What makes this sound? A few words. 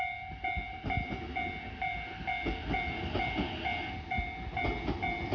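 train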